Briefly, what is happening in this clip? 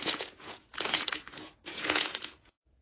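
Hands squeezing and kneading white fluffy slime, which crackles and pops in dense runs with several loud bursts.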